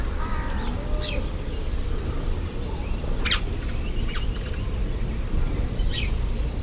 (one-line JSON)
{"title": "Punnetts Town, Heathfield, UK - Cuckoo Calling 1 May 2019", "date": "2019-05-01 06:00:00", "description": "Cuckoo arrived on 19 April - has been calling most mornings. Woke up at 6am to hear this beautiful sound. Tascam DR-05 internal mics with wind muff. Amplified slightly in Audacity", "latitude": "50.96", "longitude": "0.31", "altitude": "119", "timezone": "Europe/London"}